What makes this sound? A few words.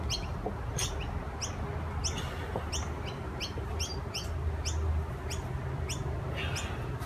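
bird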